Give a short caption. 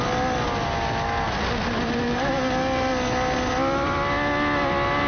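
Open-cockpit off-road buggy's engine under hard acceleration on a dirt hillclimb. Its pitch climbs.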